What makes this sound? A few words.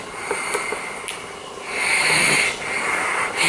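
breathing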